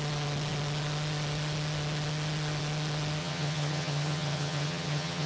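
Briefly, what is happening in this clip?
Pulsejet engine running continuously: a loud, steady buzzing drone with strong overtones.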